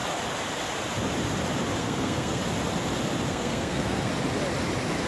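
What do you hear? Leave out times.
Waterfall cascading over boulders: a loud, steady rush of falling water.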